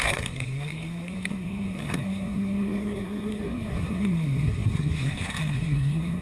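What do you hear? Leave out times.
Jet ski engine running at speed on open water. Its pitch climbs, holds and drops several times as the throttle is opened and eased off, over a steady rush of wind and water spray.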